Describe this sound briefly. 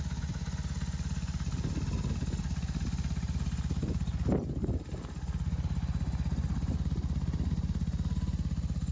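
2004 BMW R1200C's air- and oil-cooled boxer twin idling steadily.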